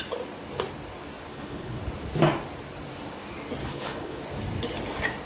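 Perforated metal spatula stirring chicken pieces in a kadai, scraping and clinking against the pan a handful of times, loudest about two seconds in, over a faint sizzle.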